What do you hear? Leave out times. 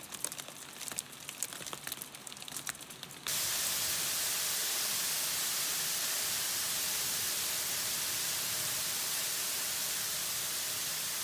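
Hail falling on paving and canal water: dense sharp ticks of hailstones over a steady patter.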